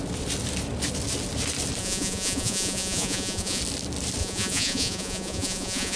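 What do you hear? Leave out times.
Bubble wrap crinkling and crackling as hands unwrap cordless phone handsets.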